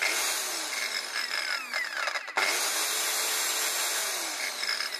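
Skil Clic 560 W belt sander's electric motor running at full speed in an even, continuous run. It stops for an instant about two and a half seconds in and starts straight back up. It runs without jerking on newly fitted carbon brushes.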